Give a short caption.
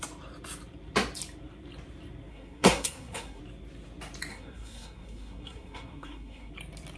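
Boiled crawfish being cracked and peeled by hand, with scattered sharp shell snaps and chewing.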